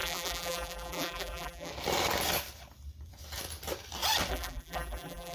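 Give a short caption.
Papers and school supplies rustling and crinkling as they are handled and shuffled inside a zippered school binder.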